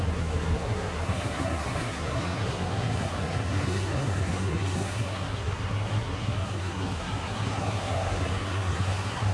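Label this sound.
engine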